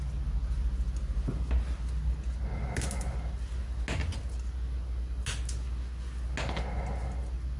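Pieces being popped out of a yellow punch-out sheet by hand: several sharp snaps and clicks, a second or more apart.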